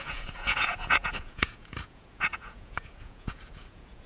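Handling noise from an action camera being set up by hand: rubbing and rustling close to the microphone, then a few sharp clicks, the loudest about one and a half seconds in.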